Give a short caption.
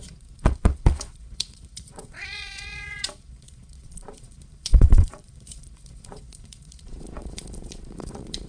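Layered fireside ambience.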